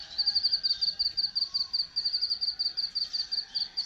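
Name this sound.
insect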